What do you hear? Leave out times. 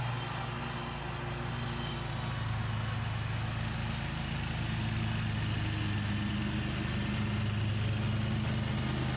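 Scag Tiger Cat II zero-turn mower running steadily with its blades cutting grass. The engine note holds a steady pitch.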